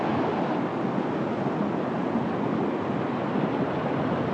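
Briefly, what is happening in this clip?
Steady rush of creek water running through shallow white-water rapids.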